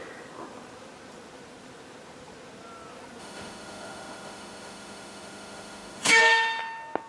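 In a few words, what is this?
air rifle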